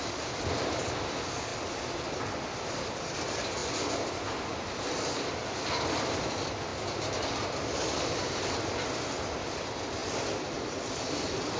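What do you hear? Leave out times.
Autorack freight cars rolling past on steel wheels, a steady rumble and rattle of wheels on rail.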